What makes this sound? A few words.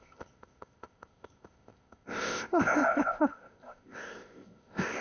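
laughter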